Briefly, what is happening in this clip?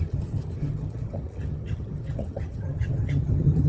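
Farmyard chickens clucking quietly, mixed with low rumbling bursts.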